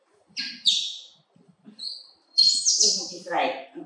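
Newborn baby monkey giving several sharp, high-pitched squeals while being handled in a towel, loudest about a second in and again near the three-second mark.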